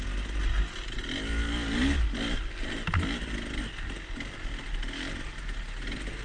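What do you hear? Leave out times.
Off-road dirt bike engines running at low trail speed, the engine note rising and falling as the throttle is worked.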